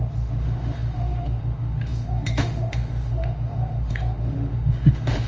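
A metal fork clicking against a plate a few times, with a couple of clicks about halfway through and a cluster near the end, while a mouthful of cheesecake is chewed. A steady low hum runs underneath.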